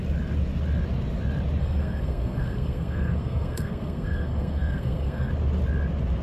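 Railroad grade-crossing bell ringing steadily about twice a second, warning of an approaching train, over a steady low rumble. A single sharp click about three and a half seconds in.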